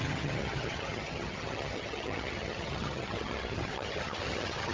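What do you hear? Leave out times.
Storm wind rushing through a stand of tall spruce and bare trees.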